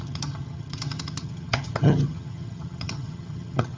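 Computer keyboard keystrokes and mouse clicks, scattered, with a quick run of keystrokes about a second in, over a low steady hum.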